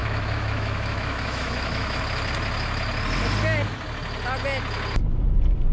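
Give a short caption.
A motorhome's engine runs steadily close by.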